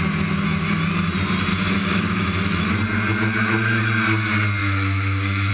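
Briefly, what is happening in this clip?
Multirotor drone's electric motors and propellers buzzing steadily, heard through the camera on board.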